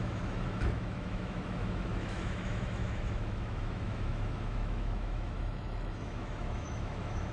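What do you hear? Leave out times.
Steady low rumble of city traffic, with road vehicles' engines and tyres running continuously. A few brief sharp sounds break through.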